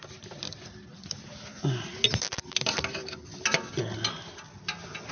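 Light metallic clicks and clinks, irregular and spaced out, of hand tools and a replacement oxygen sensor being fitted into the exhaust manifold.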